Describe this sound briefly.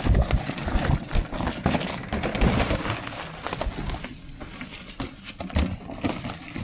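Irregular clicks, knocks and rattling from a mountain bike jolting over a rocky downhill trail.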